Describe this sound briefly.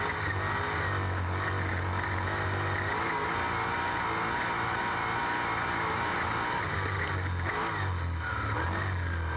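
On-board sound of a dirt-track sprint car's V8 engine running hard at speed.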